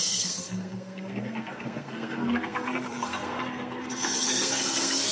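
Small electric motor and gearbox of an RC-converted toy Jeep whining as it crawls up a gravel slope, with loose gravel crackling under the tyres, the crackle loudest near the start and again in the last couple of seconds.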